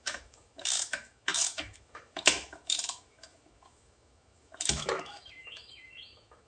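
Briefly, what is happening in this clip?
Hand tools clicking and clinking on metal as a socket wrench is worked on the fuel rail bolts and fittings of an engine, in irregular sharp taps and knocks. Three short bursts of high chirping come in among them.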